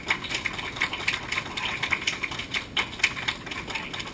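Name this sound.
clicking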